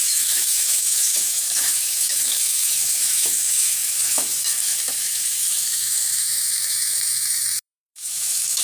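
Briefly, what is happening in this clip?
Chicken gizzards in chili paste sizzling in a metal wok, with a metal spatula scraping and tapping the pan as they are stirred.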